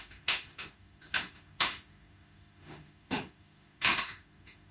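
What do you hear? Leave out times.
Small parts of a scale model crawler crane clicking and tapping as they are handled and fitted by hand: about a dozen short, sharp clicks at irregular intervals.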